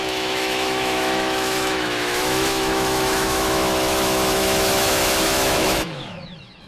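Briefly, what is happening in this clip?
Mini modified pulling tractor's supercharged engine at full throttle during a pull.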